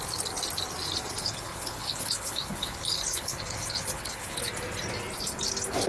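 Water running from a kitchen tap into a stainless-steel sink, a steady hiss with scattered light crackles.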